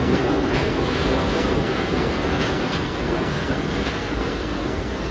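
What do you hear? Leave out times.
A train of retired New York City subway cars rolling through the station, with a steady rumble and wheels clacking over the rail joints.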